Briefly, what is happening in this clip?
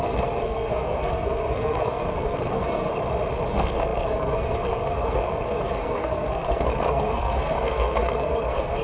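Steady rushing and humming from a bicycle riding along an asphalt street: wind on the handlebar-mounted camera's microphone over tyre and road noise, with a constant low rumble and an even hum.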